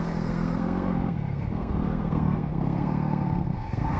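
Stark Varg electric dirt bike on the move: its motor and drivetrain whine, shifting in pitch with the throttle and easing off briefly a couple of times, over a steady low rumble of tyres and chassis on the trail.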